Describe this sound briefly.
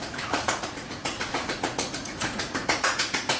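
Cockatiel gives a short rising chirp.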